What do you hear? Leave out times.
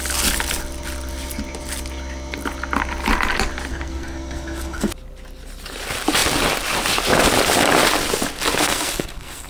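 Drink-making and packing sounds.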